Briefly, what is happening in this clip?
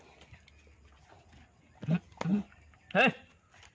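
A small kitten meowing several times, in short high calls. A man's short vocal calls come in between.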